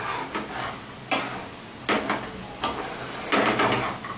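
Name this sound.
stirring pan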